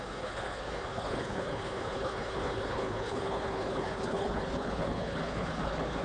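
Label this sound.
tractor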